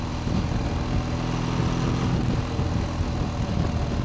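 Motorcycle engine running at a steady cruising pace, heard from the rider's seat with a constant rush of wind noise over it.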